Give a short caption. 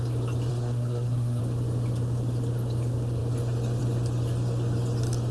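Aquarium filter running in a turtle tank: a steady low hum with water trickling and scattered faint drips.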